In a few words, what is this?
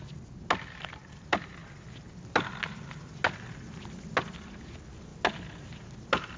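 axe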